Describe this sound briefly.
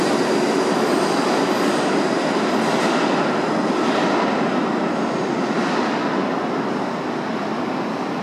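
R46 A express train running through the station on the express track without stopping.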